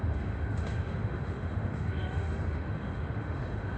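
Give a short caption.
Outdoor ambience: a steady low rumble and hiss, with faint voices now and then.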